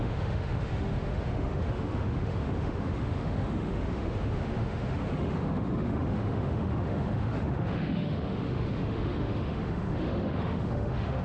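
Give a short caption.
Wind buffeting the microphone and road noise, from a camera held outside a 1979 Alfa Romeo Alfetta 2.0 at highway speed.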